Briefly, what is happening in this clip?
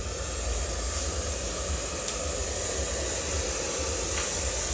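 A few knocks.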